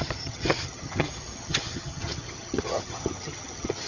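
Footsteps walking along a footpath, about two steps a second. A short pitched voice-like sound comes near three seconds in.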